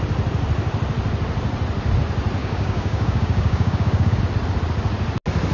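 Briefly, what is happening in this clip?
Low, fluttering road and engine rumble of a moving vehicle crossing a bridge.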